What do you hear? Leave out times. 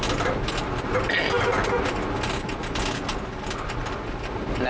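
A vehicle running steadily along the road, with a constant low engine and road hum and a few small clicks.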